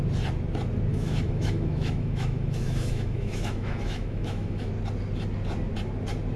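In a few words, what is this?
spatula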